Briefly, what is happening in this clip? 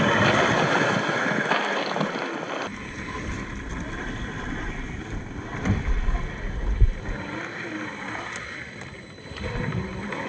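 Electric motor and gears of a Traxxas TRX-4 RC crawler with a brushed 550 motor, driving over rough ground with the pitch rising and falling as the throttle changes.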